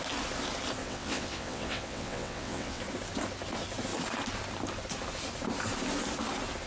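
Louis Vuitton Ponthieu PM Empreinte leather handbag being moved from the shoulder to crossbody: faint rustling of the strap and clothing with scattered small clicks, the loudest cluster a little past the middle.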